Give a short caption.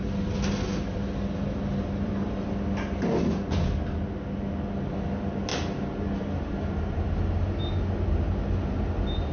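Otis traction elevator.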